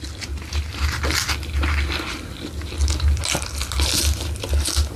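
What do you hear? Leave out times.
Close-miked eating sounds: a man chewing mouthfuls of rice and jengkol in chili sambal, eaten by hand, with irregular wet clicks and crackles of the mouth and fingers.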